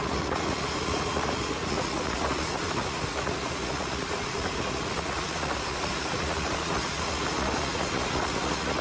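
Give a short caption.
Motorcycle engine running steadily at cruising speed, its note drifting slightly, under a constant rush of wind over the handlebar-mounted microphone.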